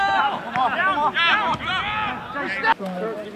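Men's voices calling and shouting out, the words unclear, with one sharp knock about two and a half seconds in.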